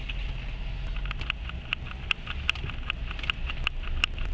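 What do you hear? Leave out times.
The 6.0 L Vortec V8 of a 2004 Chevrolet Silverado 2500HD pickup, heard from inside the cab while driving: a steady low engine drone with road noise, and frequent sharp clicks and rattles throughout.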